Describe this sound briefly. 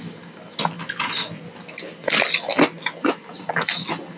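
A person eating close to a clip-on microphone: wet chewing and lip smacks with irregular crisp crunches, as mouthfuls of rice mixed with dal are eaten by hand.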